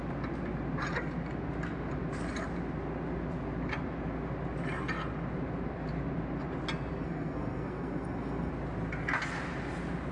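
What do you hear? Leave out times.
Metal clicks and knocks at irregular intervals from a bench vise clamped on a steel welding-machine handle.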